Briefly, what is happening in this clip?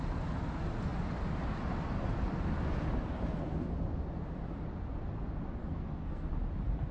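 City street traffic.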